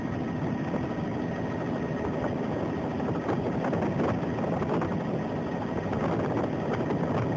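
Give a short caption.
Bell 206 JetRanger helicopter in flight, its turbine engine and main rotor heard from inside the cabin as a loud, steady noise.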